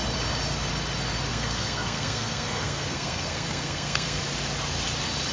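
A steady low mechanical hum of an engine or motor running, unchanging throughout, with a faint high whine over it. There is a short click about four seconds in and another near the end.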